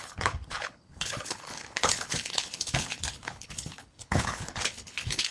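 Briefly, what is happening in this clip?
Paper being crumpled by hand into balls: a quick, irregular crinkling with a couple of brief pauses.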